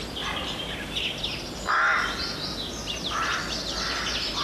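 Outdoor birdsong: many small birds chirping and singing, with one louder, short call about two seconds in.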